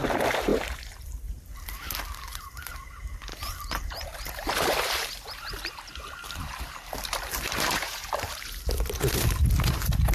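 A hooked fish splashing at the water's surface as it is reeled in on a spinning rod, in scattered bursts. Near the end come denser low thumps as the landed fish flops on the dry bank.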